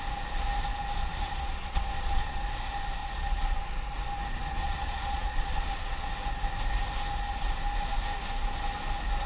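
Motorcycle running at a steady cruising speed, with wind rush and a steady high-pitched whine.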